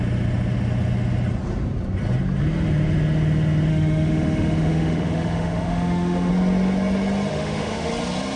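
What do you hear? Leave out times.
Ford 6.0 Power Stroke V8 turbodiesel pulling hard under throttle, heard from inside the cab.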